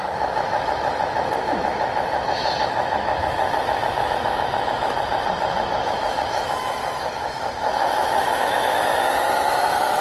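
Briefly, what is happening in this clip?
Whine of radio-controlled model machines' electric motors, rising and falling in pitch as they speed up and slow down, with a few abrupt changes in sound.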